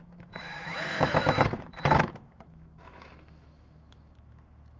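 Cordless drill driving a screw into the wooden frame: the motor spins up in one run of about a second and a half, then gives one more short burst.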